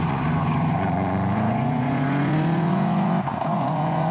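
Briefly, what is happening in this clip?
Rally cars accelerating hard past at speed, one after the other. First a classic Porsche 911.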